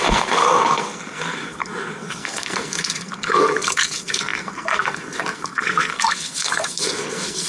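Creek water splashing and dripping as a person scoops it up in his hands and pours it over his head, drops spattering irregularly onto the stones. Boots shuffle on creek rocks as he crouches at the start.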